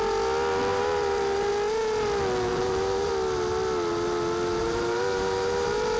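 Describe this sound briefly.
Hexacopter's six small brushless motors (Tiger MN1806-2300kV) whining in flight, the pitch rising and falling with the throttle.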